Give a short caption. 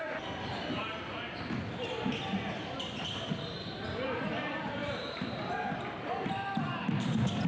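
Gym game sound: a basketball dribbling and bouncing on a hardwood court under steady overlapping chatter and shouts from players and spectators, echoing in a large hall.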